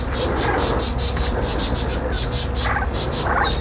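An insect chirping in a steady, even, high-pitched pulse, about five chirps a second, with a couple of faint short sounds near the end.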